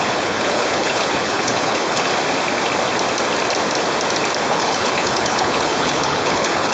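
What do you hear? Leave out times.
Steady outdoor background hiss.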